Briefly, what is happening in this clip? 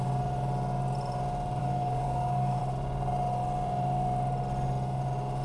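Sampo 580 combine harvester running steadily while cutting barley: a constant low engine hum with a steady higher whine over it.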